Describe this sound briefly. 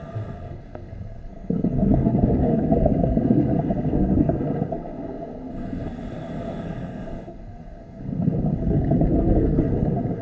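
Scuba diver breathing through a regulator underwater.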